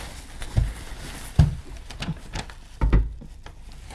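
Bubble wrap and plastic packaging crinkling and rustling as pieces are unwrapped by hand, with several sharp clicks scattered through.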